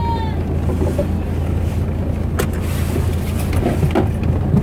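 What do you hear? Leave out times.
Steady low engine hum of a car crawling at walking pace through a crowded street.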